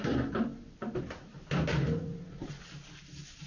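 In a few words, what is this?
dishes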